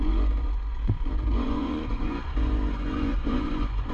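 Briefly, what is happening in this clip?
Off-road motorcycle engine under race load, revving up and easing off again and again as it climbs through the gears.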